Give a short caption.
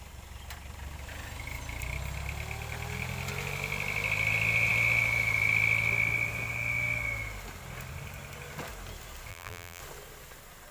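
Dump truck engine speeding up to drive the tipper hydraulics as the loaded bed is raised.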